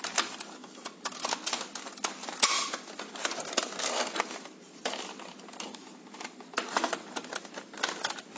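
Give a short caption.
Hard plastic parts of a Nerf Elite Retaliator blaster being handled and fitted together: irregular clicks, taps and clatter of the shell halves and internal pieces, coming in busy clusters with short pauses between.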